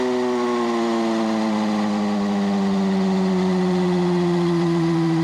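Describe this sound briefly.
Super buggy's engine heard from on board, loud throughout.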